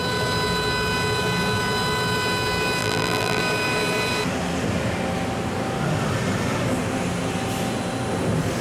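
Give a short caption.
Mazak HCR-5000 five-axis machining center milling a metal part with a 10 mm ball end mill at 15,000 rpm: a steady whine made of several pitches at once, over a hiss.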